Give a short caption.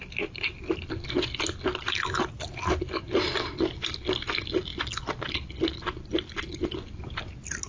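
Close-miked chewing of spicy, saucy food.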